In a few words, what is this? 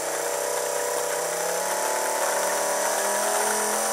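electric motor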